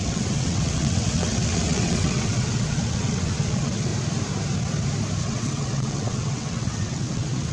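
Steady low rumbling noise with a hiss above it, unchanging throughout.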